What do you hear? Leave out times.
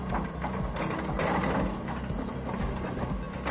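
Tracked excavator's diesel engine running steadily while its bucket digs into and scrapes soil and stones.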